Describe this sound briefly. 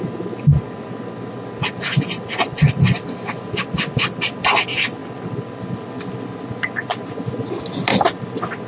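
Pen writing on paper: faint, quick scratchy strokes in two runs.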